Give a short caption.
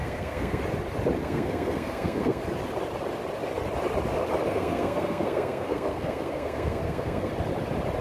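Ocean surf breaking and washing up a sandy beach.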